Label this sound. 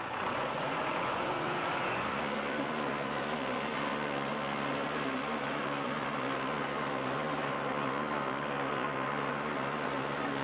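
tractor engine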